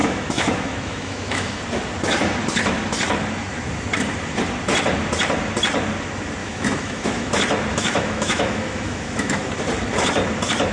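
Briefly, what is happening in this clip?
Automatic corrugated carton partition assembly machine running.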